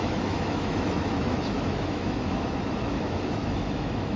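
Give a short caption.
Tyne and Wear Metro Class 994 Metrocar pulling out of an underground station and running off into the tunnel, a steady rumble throughout.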